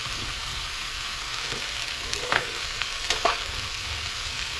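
Sliced cabbage and carrots sizzling steadily in a frying pan, with a few light knocks about halfway through.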